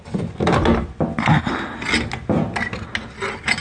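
Metal socket on a long extension bar scraping and clicking against the metal underside of a salt spreader as it is worked up into place, in a series of short, irregular strokes.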